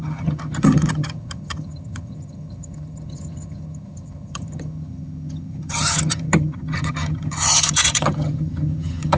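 Toy washing machine humming steadily on its drain cycle. There is a sharp knock about a second in, then two bursts of scraping, splashing handling noise around six and eight seconds in and a click near the end, as hands work at the machine.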